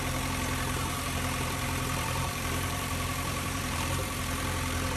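Engine idling steadily: a continuous low hum with several steady tones.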